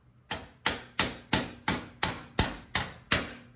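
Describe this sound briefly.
Hammer striking a steel socket adapter set in a pressed-in handlebar clamp bushing, driving the bushing out of a 1968 Triumph T120R's top triple clamp held in a bench vise.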